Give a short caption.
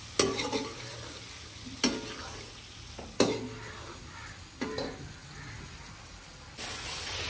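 Chicken frying in hot ghee and masala in a metal pot, sizzling steadily while a metal ladle stirs and scrapes through it, with a few sharp clanks of the ladle against the pot.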